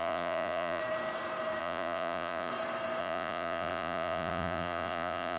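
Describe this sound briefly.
Sur-Ron electric dirt bike riding at steady speed: a high motor and drivetrain whine that drifts slightly up and down in pitch as the speed changes, over a rush of tyre and wind noise, with a few low thumps.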